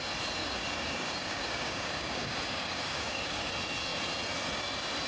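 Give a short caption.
The six turbofan engines of an Antonov An-225 Mriya running on the ground: a loud, steady jet noise with several high whining tones.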